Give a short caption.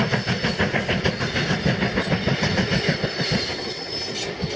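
LNER Thompson B1 steam locomotive No. 1264 passing under power, with loud, fast exhaust beats.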